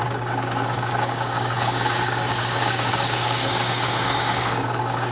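Atlas 12-inch metal lathe switched on about a third of half a second in and running steadily with a constant hum, while sandpaper is held against the spinning metal wheel spacer in its chuck, adding a hiss that eases briefly about four and a half seconds in.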